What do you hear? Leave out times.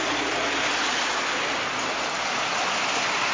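A truck towing a trailer passing close by: engine and tyre noise.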